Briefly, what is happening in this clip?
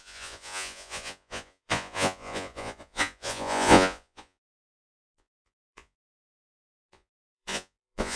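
Cardboard packaging being handled.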